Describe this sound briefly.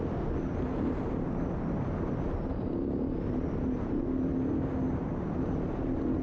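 Beta RS 500 dual-sport motorcycle's single-cylinder four-stroke engine running steadily under way.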